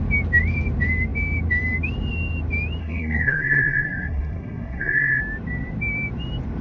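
A person whistling a wandering tune inside a moving car, over the steady low rumble of the engine and tyres.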